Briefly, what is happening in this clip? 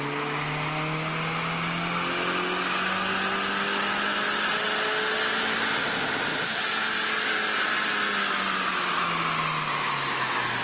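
Ford Mustang EcoBoost's turbocharged 2.3-litre four-cylinder making a full-throttle dyno pull through one gear, breathing through a Roush closed-box cold air intake.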